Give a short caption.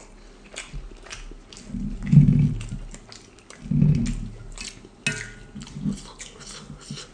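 Close-miked chewing and biting of people eating duck curry and rice-flour roti with their hands, with many wet mouth clicks and smacks.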